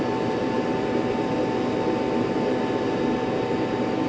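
Mini laser marking machine running a job, a steady whirring hum with a few constant tones, most likely its cooling fans. A faint high hiss drops away about three seconds in.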